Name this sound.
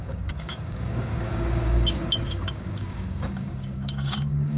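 metal clinking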